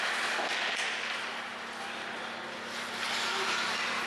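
Ice hockey skate blades scraping and carving the ice in an arena, in several swells of hiss, over a steady low hum.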